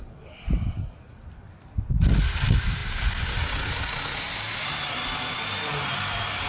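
Cordless 24 V mini chainsaw starting about one and a half seconds in and cutting through a tree branch, its motor and chain running steadily in the cut. Before it starts there are two dull thumps.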